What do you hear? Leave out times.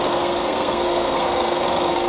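Steady mechanical hum with several fixed tones over an even hiss, unchanging in level and pitch.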